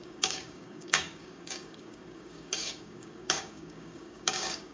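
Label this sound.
ladle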